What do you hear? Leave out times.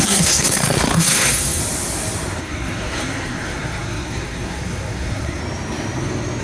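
EZ Laser GL510 laser cutting machine running as it cuts sheet metal: a steady hum with a thin high whine, broken by repeated short bursts of loud hissing.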